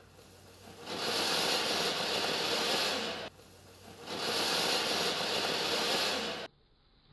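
Anar (flower-pot fountain firecracker) spraying sparks with a loud, steady rushing hiss that swells about half a second in, dips briefly midway, surges again and cuts off abruptly near the end.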